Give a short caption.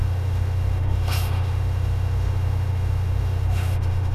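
A steady low hum.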